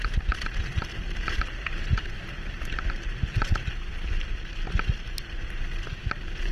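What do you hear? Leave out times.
Specialized Enduro mountain bike rolling fast down a gravel track: tyres rumbling over the stones, with frequent knocks and rattles from the bike as it hits bumps. Wind rumbles on the camera microphone throughout.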